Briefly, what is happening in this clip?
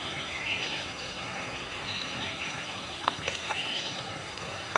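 Forest birds calling in short, high whistled chirps over a steady background hiss.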